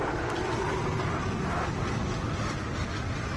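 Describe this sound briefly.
Ryko SoftGloss MAXX soft-touch automatic car wash heard from inside the car's cabin.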